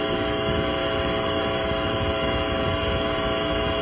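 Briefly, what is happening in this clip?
Deep, steady rumbling noise of a Saturn V launch, with a held chord of several steady tones sounding over it.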